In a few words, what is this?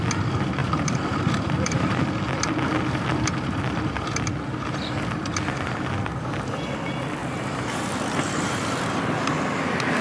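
car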